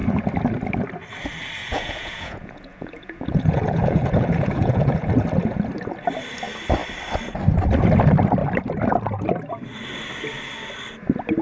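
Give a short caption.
Diver breathing through a scuba regulator, heard underwater: a short hiss on each inhale.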